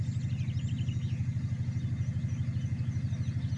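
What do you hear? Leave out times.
Generator set running steadily with an evenly pulsing low hum, with faint birdsong chirping above it.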